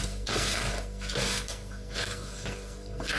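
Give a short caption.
Gloved hands mixing potting soil and sand in a plastic basin.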